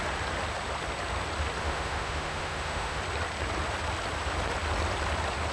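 Steady rushing of flowing river water with a low rumble underneath, from a river still running high after a couple of days' rain.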